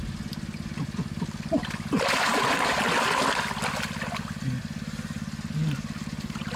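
Water splashing hard for about a second, a little under two seconds in, over a steady low motor hum.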